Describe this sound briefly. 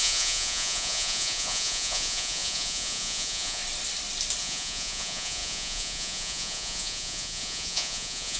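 Chopped onions sizzling as they go into hot oil in a pot.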